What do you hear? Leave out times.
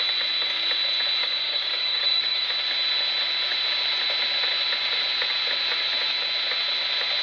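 A metal lathe runs while a die grinder (Dremel-style rotary tool) strapped to its tool post bores a 1/8-inch bit into a spinning rubber stopper at medium speed.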